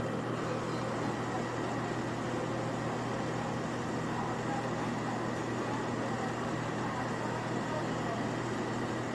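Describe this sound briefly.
Steady drone of a diesel engine running at a constant pitch and level, with an even hum of outdoor noise over it.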